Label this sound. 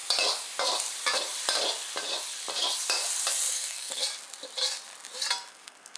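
wok spatula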